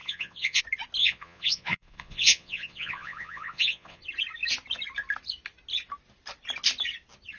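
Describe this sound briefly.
Budgerigar warbling: a fast, rambling chatter of chirps, warbled notes and sharp clicks.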